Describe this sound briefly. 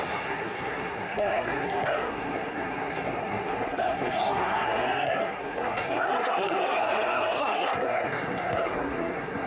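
Players shouting short calls to each other across an outdoor football pitch during open play.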